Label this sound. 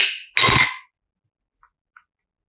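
plastic box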